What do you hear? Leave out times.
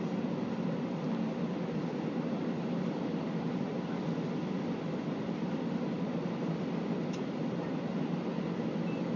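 Airbus A319 cabin noise while taxiing: a steady low rumble from the engines at idle and the rolling airframe, with a faint steady whine on top.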